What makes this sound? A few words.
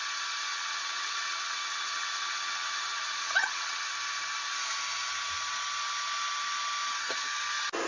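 hair dryer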